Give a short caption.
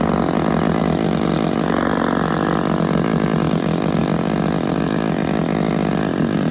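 Pneumatic air chisel with a rubber cap hammering car carpet to shake loose fine dirt, with a vacuum cleaner running alongside.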